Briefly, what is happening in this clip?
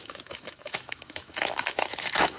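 Foil wrapper of a Panini Mosaic NBA trading card pack being torn open and crinkled by hand.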